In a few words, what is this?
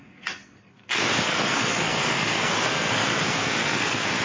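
impact wrench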